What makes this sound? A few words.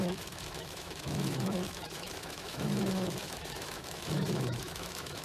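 hail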